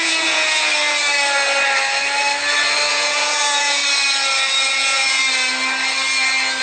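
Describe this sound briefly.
An old 1990s Dremel rotary tool running with a small grinding bit pressed into a bolt hole in a metal mounting plate, grinding the tapered bottom of the countersink flat. Its motor whine is steady but its pitch sags and recovers as the bit is loaded.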